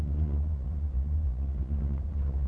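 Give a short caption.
HMMWV M998 driving along a dirt road at a steady pace: a low, steady rumble of its diesel engine and drivetrain from inside the open cab.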